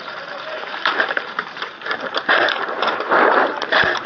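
An airsoft player's gear and clothing rustling and crackling while he moves, with three sharp cracks about a second and a half apart; the last is the loudest, with a low thump.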